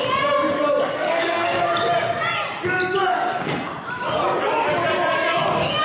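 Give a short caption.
A basketball bouncing on a hardwood gym floor during play, with many short strikes, under steady shouting and calling from players and spectators, all echoing in a large gym.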